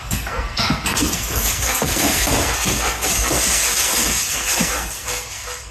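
A golden retriever's claws clicking and tapping irregularly on a hardwood floor as it moves about, with plastic parcel bags rustling.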